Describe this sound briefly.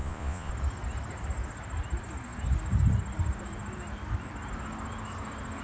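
Crickets chirping steadily under low gusts of wind buffeting the microphone.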